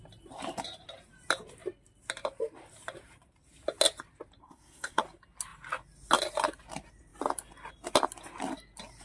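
A hand mixing flour and fresh chhena in a stainless steel bowl: irregular scrapes and knocks of fingers against the metal bowl.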